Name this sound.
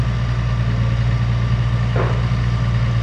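tractor engine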